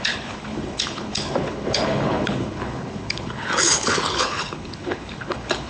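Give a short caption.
Close-up chewing and crunching of crisp stir-fried octopus tentacles, with many short sharp crunches through the chewing.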